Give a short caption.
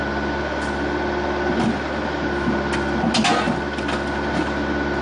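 Excavator running a hydraulic swing shear, its engine and hydraulics giving a steady drone and whine, while the shear's jaws crunch and clank on scrap car metal in bursts.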